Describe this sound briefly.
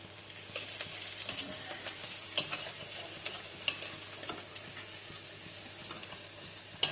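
Sliced onions frying in oil in a metal wok, stirred with a steel spatula that scrapes the pan, with a few sharp clicks of the spatula striking the metal.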